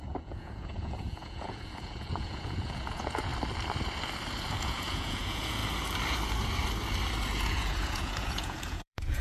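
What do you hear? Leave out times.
Lada Samara hatchback on a dirt track, its engine running at low revs, under a heavy low rumble of wind on the microphone.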